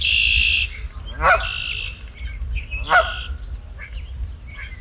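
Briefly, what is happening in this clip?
Geese honking: a dozen or so separate calls spaced irregularly, some dropping sharply in pitch.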